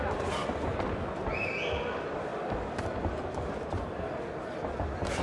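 Crowd voices and shouts in a boxing hall, with scattered dull thuds of punches and boxers' feet on the ring canvas. A brief high-pitched rising call cuts through about one and a half seconds in.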